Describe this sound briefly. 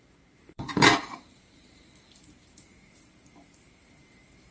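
Metal spoon clinking against an engraved metal soup bowl while scooping up soup.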